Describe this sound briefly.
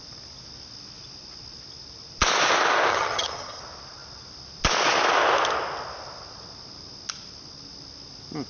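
Heritage Rough Rider single-action .22 LR revolver firing six shots at uneven intervals.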